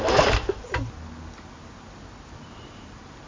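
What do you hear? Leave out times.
The 1978 Honda Z50A's single-cylinder engine is turned over for a spark check, not yet running.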